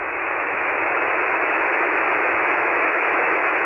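Shortwave receiver hiss on 40-metre single sideband: steady band noise heard through the receiver's narrow voice passband while no station is transmitting. It swells slightly in the first second, then holds level.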